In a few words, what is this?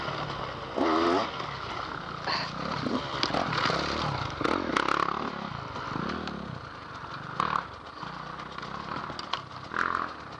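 dirt bike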